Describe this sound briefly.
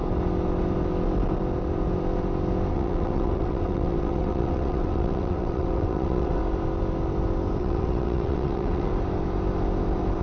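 Yamaha R15's single-cylinder engine running at a steady cruising speed, its note holding one even pitch, with wind rumble on the bike-mounted microphone.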